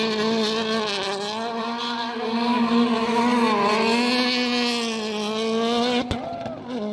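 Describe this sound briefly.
Hyundai i20 WRC rally car's turbocharged four-cylinder engine revving hard and steadily while it spins donuts, the revs wavering up and down.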